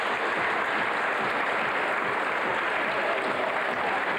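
Audience applauding steadily, a dense continuous clatter of many hands.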